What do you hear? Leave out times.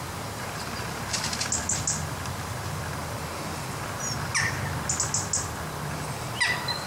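Small birds chirping.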